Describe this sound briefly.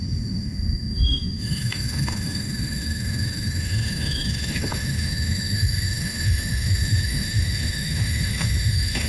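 Forest insects buzzing.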